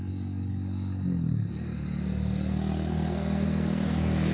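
An engine running steadily close by, its pitch dropping about a second in and then holding, slowly getting louder.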